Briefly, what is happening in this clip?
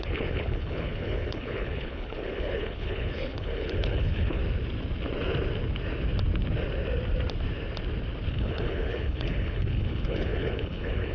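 Mountain bike rolling over a dirt trail: tyres crunching on loose dirt and gravel, with the frame, chain and parts rattling in frequent clicks and knocks over bumps.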